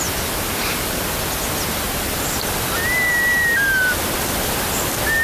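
A bird whistling twice, about two and a half seconds apart: each time a long, clear, level whistle followed by a shorter, slightly lower note, the second one near the end.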